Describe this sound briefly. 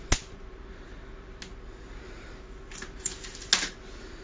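Plastic protective foil being peeled off a new fridge door and crumpled: scattered crinkles and sharp snaps.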